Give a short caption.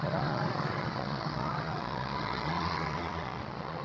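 Street traffic on a busy road: motorcycle engines and road noise running steadily.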